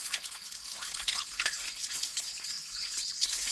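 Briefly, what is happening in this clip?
Steady insect buzz with a short run of falling bird notes.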